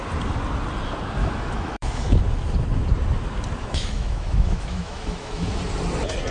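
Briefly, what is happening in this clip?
Road traffic.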